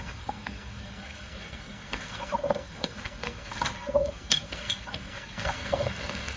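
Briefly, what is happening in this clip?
Chicken braising in a stainless steel pot.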